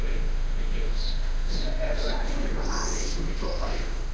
Ambience of a quite active street where people are doing small work and some passing and chatting, birds.
(Binaural: Dpa4060 into Shure FP24 into Sony PCM-D100)